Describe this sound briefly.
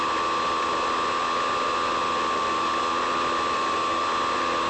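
Electric motor and propeller of an FPV model plane running steadily at low power, drawing about 2.5 A: a constant high whine that wavers slightly in pitch, over a steady hiss.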